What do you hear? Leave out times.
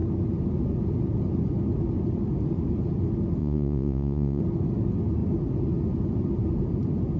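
Steady engine and airflow noise inside the cabin of a Boeing 737 MAX 9 with CFM LEAP-1B turbofans, climbing out above the clouds. The noise is loud and even, low and dull in tone, with no change in level.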